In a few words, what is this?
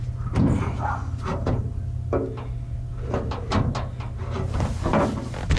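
dog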